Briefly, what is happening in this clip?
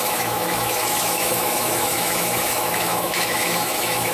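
Water running steadily from a tap into a sink while someone washes their face with their hands.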